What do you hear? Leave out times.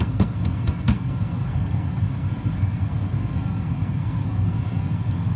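A steady low hum, with scattered clicks and taps from seasoning shakers being picked up, shaken and set down on the counter.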